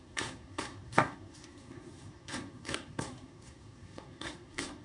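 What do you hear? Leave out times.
A tarot deck shuffled by hand: an irregular string of short, sharp card slaps and clicks.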